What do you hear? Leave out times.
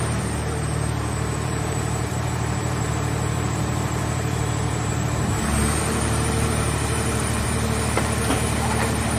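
Car scrap baler running with a steady hydraulic hum and a high whine.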